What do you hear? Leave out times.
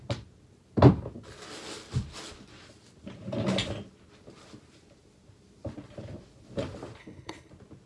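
Handling and movement close to the microphone: rustling of clothing and scattered knocks on a tabletop as someone settles at a table and sets a plastic yogurt tub down.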